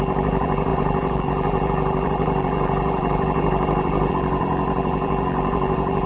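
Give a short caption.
Yamaha R6 sport bike's inline-four engine running steadily while riding at low speed.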